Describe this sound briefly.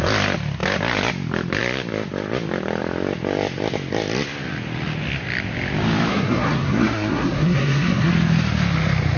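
Racing ATV engines revving and labouring through a muddy creek crossing, the engine note rising and falling as quads come through one after another, swelling loud several times, with scattered knocks.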